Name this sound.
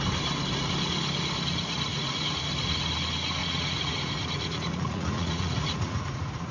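lathe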